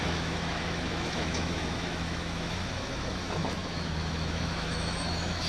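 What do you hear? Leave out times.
Heavy diesel earthmoving machinery running steadily, a continuous low engine drone.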